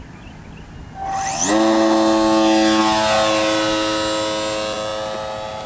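Radio-controlled model Cub airplane's motor and propeller throttling up for takeoff about a second in. The pitch rises quickly to a steady high whine, which then slowly fades as the plane climbs away.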